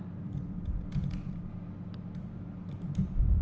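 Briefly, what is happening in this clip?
A few scattered clicks from a computer keyboard and mouse over a steady low hum.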